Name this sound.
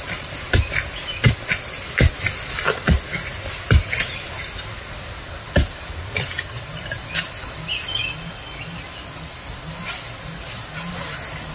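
digging tool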